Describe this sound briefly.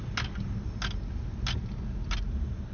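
Inside a car's cabin: low, steady engine and road noise as the car drives slowly.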